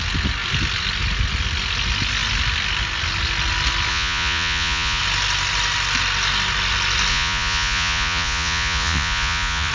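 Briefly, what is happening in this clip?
Farm tractor's diesel engine running steadily under load as it pulls a disc plough through dry field soil.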